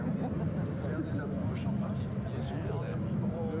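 Steady low jet engine rumble from a pair of Su-22 fighter-bombers flying overhead, with bystanders' voices over it.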